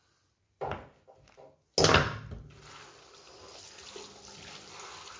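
Water jetting from a barber basin's spray head, starting suddenly about two seconds in and then running steadily onto hands held under it.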